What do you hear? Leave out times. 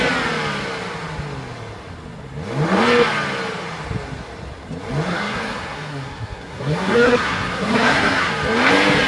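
BMW 535i's 3.0-litre twin-turbo inline-six starting up and settling into idle.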